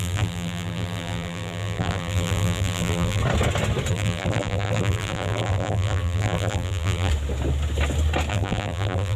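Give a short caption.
A small vehicle's engine running with a steady low drone as it drives slowly over a bumpy dirt track, with frequent knocks and rattles from the body jolting over the ruts.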